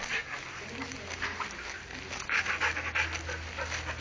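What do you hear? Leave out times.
A dog panting quickly and rhythmically, very close to the microphone of a camera worn on the dog, after a run.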